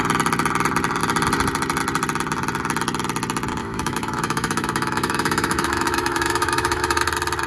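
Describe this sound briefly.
Enforcer Stingray RC hydroplane's small combustion engine running loud and steady at the dock.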